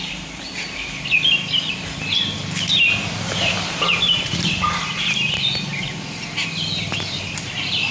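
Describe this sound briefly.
Many small birds chirping continuously, with a faint low hum coming and going underneath.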